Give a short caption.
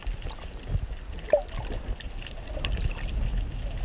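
Sea water moving around a submerged camera, heard muffled through the GoPro's waterproof housing.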